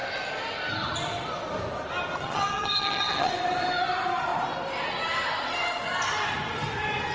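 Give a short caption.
A basketball bouncing on a hardwood gym floor during play, with indistinct shouting voices echoing through the large hall.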